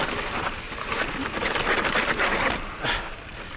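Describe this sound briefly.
Specialized Turbo Levo electric mountain bike descending a loose, dusty trail: tyres crunching over dirt and gravel, with the bike rattling and clicking over bumps.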